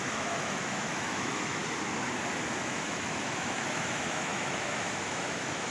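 Steady rush of fast-flowing floodwater, an even noise with no breaks.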